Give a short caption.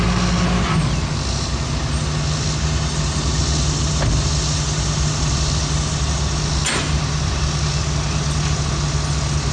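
Flatbed tow truck's engine idling steadily.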